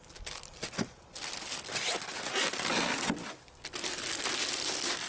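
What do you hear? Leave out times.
Clear plastic packaging bag crinkling and rustling as a boxed tow mirror is lifted out of its foam packing and unwrapped.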